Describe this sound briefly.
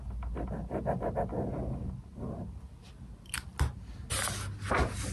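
Paper and desk handling: workbook and book pages rustling and being flipped, with several sharp taps and knocks on the table.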